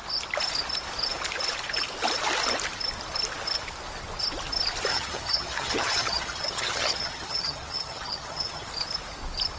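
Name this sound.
boat on water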